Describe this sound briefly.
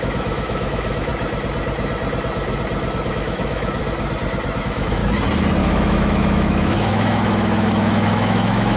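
Air-cooled 21 hp Briggs & Stratton V-twin four-stroke running on an outboard conversion.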